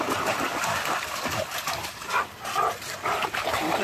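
Two dogs playing in shallow water: splashing and sloshing through the water, with two short dog whines about two and a half seconds in.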